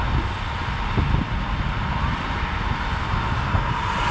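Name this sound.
wind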